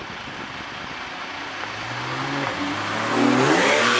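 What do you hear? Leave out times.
Porsche 991 Carrera S flat-six engine accelerating hard at full throttle.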